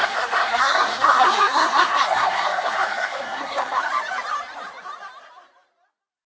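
A group of people laughing and snickering together, many voices at once, fading out about five seconds in.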